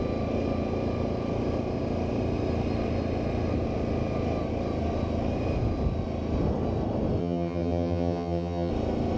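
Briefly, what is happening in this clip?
Single-cylinder ATV engine running at a steady cruising speed along a dirt trail, its drone even throughout, with the rumble of the ride underneath.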